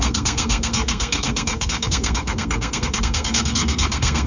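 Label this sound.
marker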